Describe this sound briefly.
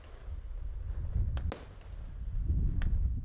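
Aerial firework shells bursting.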